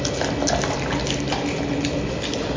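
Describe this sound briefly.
An American bully dog licking and gnawing at the skin of a raw turkey leg: faint wet smacking and lapping with many small clicks.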